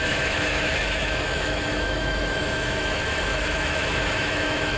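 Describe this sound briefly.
Multi-spindle CNC wood lathe turning wooden furniture legs: a steady machine hum with a whine, plus a high rushing noise as the cutters shave the spinning wood.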